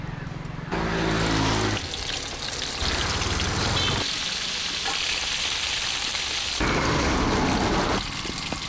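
Hot oil sizzling as marinated quail pieces deep-fry in a kadai, in short clips that change abruptly several times, with the loudest burst of sizzle near the end.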